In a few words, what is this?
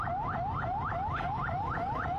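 car alarm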